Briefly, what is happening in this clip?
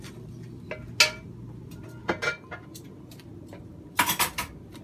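Chicken, mushrooms and basil sizzling in a nonstick wok as a wooden spatula stirs, with sharp knocks of the spatula against the pan, some ringing briefly.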